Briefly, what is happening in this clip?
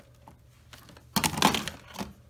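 A pet rabbit moving about in its wire cage among lettuce leaves: five irregular bursts of rattling and rustling with short quiet gaps between them.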